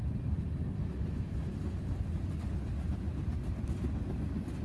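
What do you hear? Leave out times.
Freight cars of a CSX train, covered hoppers, tank cars and boxcars, rolling past close by: a loud, steady rumble and clatter of steel wheels on the rails.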